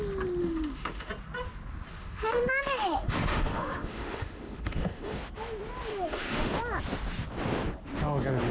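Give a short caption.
Young children's voices at play.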